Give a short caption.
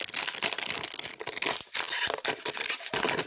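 A foil trading-card pack wrapper being torn open and crinkled.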